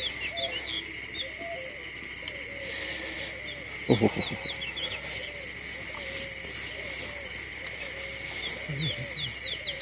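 Night forest ambience heard from inside a tent: many quick high chirping calls repeating throughout, a row of shorter lower calls, and a steady high insect-like drone. A brief vocal sound from the man in the tent about four and a half seconds in.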